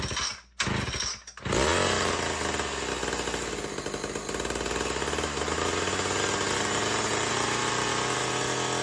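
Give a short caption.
Homelite Super XL two-stroke chainsaw being cold-started by hand: several quick pulls on the starter cord.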